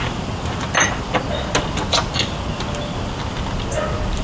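Scattered light clicks and a short metallic clink about half a second in, as of small hand tools (hex and Torx keys) being picked through.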